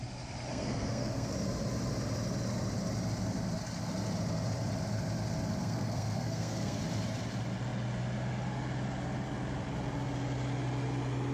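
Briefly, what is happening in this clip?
Tractor engine running steadily while pulling a John Deere 568 round baler that is baling hay, the baler's machinery clattering under the engine drone.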